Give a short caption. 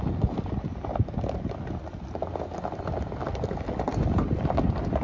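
Footsteps crunching on loose gravel in an irregular walking rhythm.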